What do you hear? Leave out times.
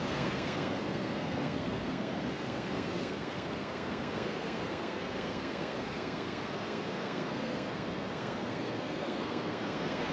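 Ocean surf breaking and washing onto the shore.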